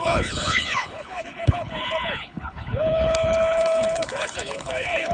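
Children's high-pitched voices shouting and calling out without clear words across an outdoor football pitch, with one long held shout starting about two and a half seconds in. One sharp thud of a football being kicked comes a little before one and a half seconds in.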